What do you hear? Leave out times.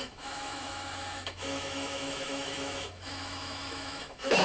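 Brother ScanNCut DX SDX1200 cutting machine cutting card.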